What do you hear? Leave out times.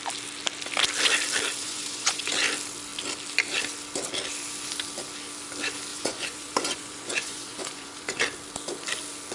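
Halved boiled eggs sizzling and crackling in hot oil in an iron karahi, with a spatula stirring and scraping them through the pan.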